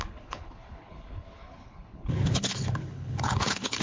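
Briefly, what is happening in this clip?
Plastic toys cracking and crunching under a rolling car tyre.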